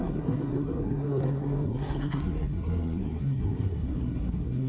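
Racing motorcycle engines running and accelerating over a steady low engine drone, with a pitch that rises over the first two seconds and rises again near the end.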